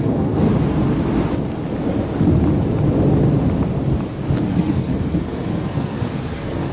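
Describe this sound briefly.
Heavy rain pouring during a supercell thunderstorm.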